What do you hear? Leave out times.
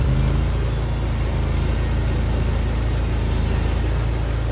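Engine of a Norwood HD36v2 portable band sawmill running steadily.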